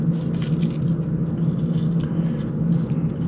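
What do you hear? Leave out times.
Scattered small clicks, taps and rattles of a small FPV quadcopter and its parts being handled and worked on by hand, coming in clusters, over a steady low hum.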